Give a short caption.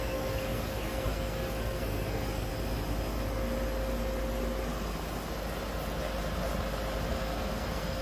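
Goodman CKL36 3-ton central air conditioner condenser unit running steadily, its compressor and condenser fan giving a constant hum and rush, the sign that the unit has kicked on and is working.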